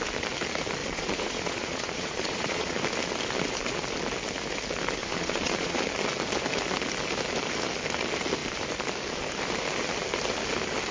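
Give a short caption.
Steady rain: an even hiss made up of countless small drop impacts, unchanging throughout.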